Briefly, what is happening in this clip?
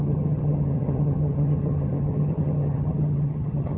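KiHa 185 series diesel railcar under way: a steady low drone from the diesel engine and running gear.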